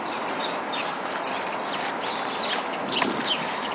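Small birds chirping with many short, high calls, one of them a thin held whistle about halfway through, over a steady outdoor background hiss.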